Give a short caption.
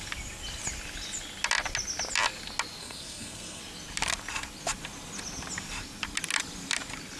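Outdoor ambience with birds chirping and trilling.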